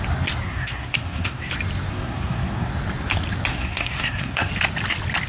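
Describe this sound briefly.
A toddler stomping and splashing in puddles.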